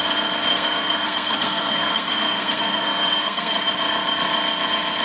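JMT HBA330 horizontal metal-cutting band saw running as its blade cuts through square steel tubing: a steady machine sound with a high, even whine.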